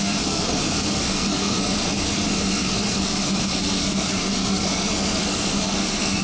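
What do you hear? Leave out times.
Steady machine hum with a broad hiss, unchanging throughout.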